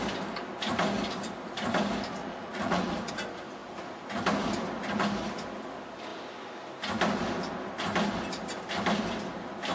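Jiangsu Yangli CNC turret punch press running automatically: a stroke of the punch and sheet table about once a second over a steady machine hum, with a short pause a little past halfway.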